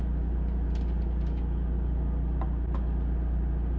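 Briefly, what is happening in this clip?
An engine or motor running steadily with a low, even drone.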